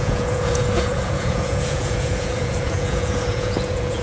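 Steady idling hum of parked, powered-up electric trains' onboard equipment: a constant mid-pitched tone over a low rumble, with a few faint ticks.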